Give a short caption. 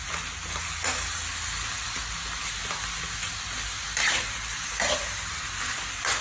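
Beef and vegetables sizzling in a wok with a steady hiss.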